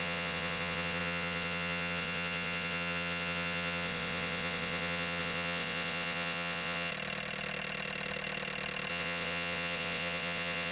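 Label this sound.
diesel engine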